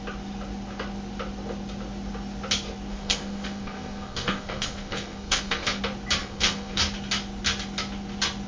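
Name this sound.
spoon on glass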